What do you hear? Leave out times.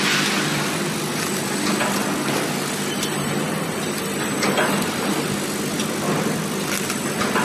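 Transparent-film three-dimensional overwrapping machine running as it wraps bouillon cube boxes in clear film: a steady motor hum with scattered sharp clicks from its mechanism.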